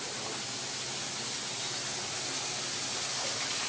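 Steady rush of water spraying or running at a commercial kitchen dish station, with a low steady machine hum beneath it.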